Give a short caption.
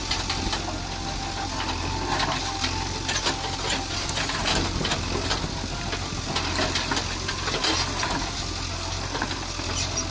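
JCB 3DX backhoe loader's diesel engine running steadily as the backhoe digs, with scattered sharp knocks and scrapes of the bucket against stone.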